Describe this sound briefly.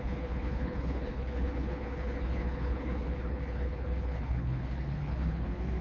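Steady low rumble of road traffic.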